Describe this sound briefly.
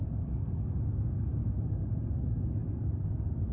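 Airbus A350-900 cabin noise during the climb-out after takeoff: a loud, steady low rumble of its Rolls-Royce Trent XWB engines and rushing air, with no breaks.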